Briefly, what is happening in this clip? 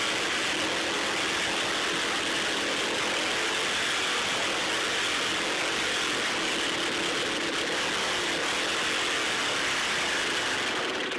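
Harley-Davidson V-twin motorcycle engine running hard through its exhaust pipes, very loud and steady, so close that the recording is overloaded.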